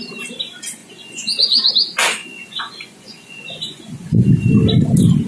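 Small birds chirping, with short high calls and a quick run of notes about one and a half seconds in. A sharp click comes twice, and a low rustling noise starts about four seconds in.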